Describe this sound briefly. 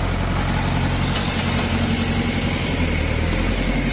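Diesel engines of a backhoe loader and tractors running at low speed, with a steady low engine note.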